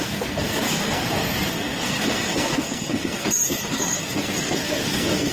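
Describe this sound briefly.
Indian Railways goods train of open wagons running past close by: a steady rumble with wheels clattering over the rail joints.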